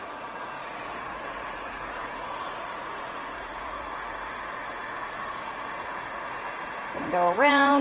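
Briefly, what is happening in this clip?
Electric heat gun blowing steadily: an even rush of air with a faint whine.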